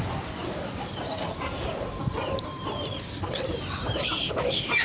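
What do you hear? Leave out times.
Chickens clucking.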